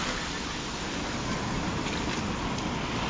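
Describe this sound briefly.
Atlantic ocean surf breaking and washing up a sandy beach: a steady rush of foaming water that swells and fades as each wave comes in, with three louder surges.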